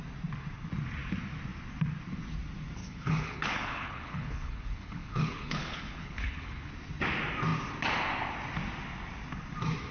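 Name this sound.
tennis ball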